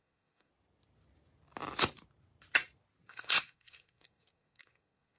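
A heart-shaped plastic slime tub being opened: its sealed film is peeled off and the slime popped out, giving three short crinkly tearing sounds about a second apart.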